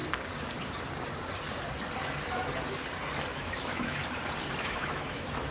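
Water trickling and pouring steadily, with scattered faint ticks.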